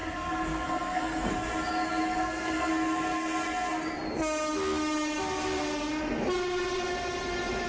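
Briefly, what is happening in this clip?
Indian Railways WAP-7 electric locomotive horn sounding a long steady multi-note blast.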